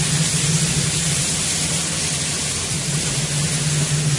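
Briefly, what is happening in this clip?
A vehicle's engine heard from inside while driving, a steady low drone, under an even hiss of tyres on a wet road in the rain.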